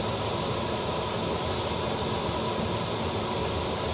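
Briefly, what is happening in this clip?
Steady rush of air over the canopy heard inside the cockpit of a Duo Discus glider in flight. The glider has no engine, so the noise is all airflow.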